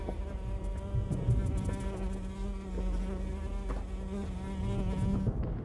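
A steady, even buzz over a low rumble; the buzz cuts off a little before the end, and a few sharp high clicks follow.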